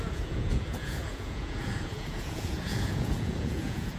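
Low, steady rumble of city street traffic.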